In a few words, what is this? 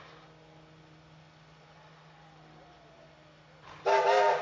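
steam whistle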